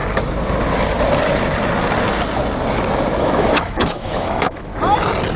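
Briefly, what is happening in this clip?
Skateboard wheels rolling on asphalt.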